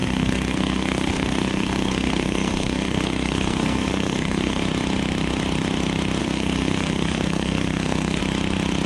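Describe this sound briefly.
Stock garden tractor's engine idling steadily at close range, holding an even pitch with no revving.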